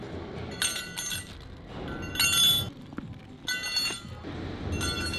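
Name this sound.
bearing parts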